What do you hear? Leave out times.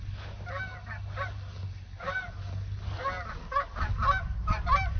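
A flock of geese honking: many short calls, repeated and overlapping, with a low rumble underneath.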